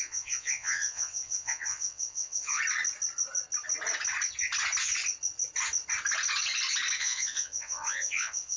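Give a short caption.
A flock of budgerigars chirping and chattering, short calls scattered throughout.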